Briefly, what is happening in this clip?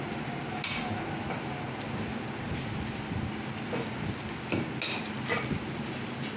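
Butcher's knife and meat cleaver knocking on a wooden stump chopping block while lamb is trimmed.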